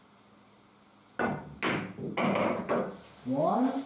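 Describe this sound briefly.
A pool shot: the cue tip strikes the cue ball.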